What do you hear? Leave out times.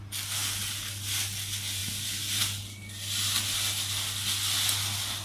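Thin clear plastic bag rustling and crinkling as it is lifted out of a cardboard box and handled, in uneven swells, over a steady low hum.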